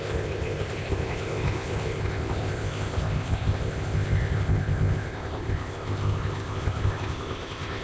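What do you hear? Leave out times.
Nissan D21's 2.0-litre four-cylinder engine idling steadily, heard over the open engine bay.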